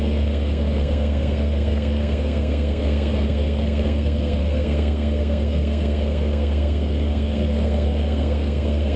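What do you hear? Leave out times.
Cessna 152's four-cylinder Lycoming O-235 engine and propeller droning steadily inside the cabin, holding one constant power setting.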